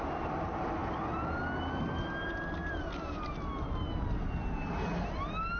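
Siren wailing: a pitched tone that climbs quickly, holds, slides slowly down and climbs again near the end, heard from inside a car over a steady rush of wind and rain noise.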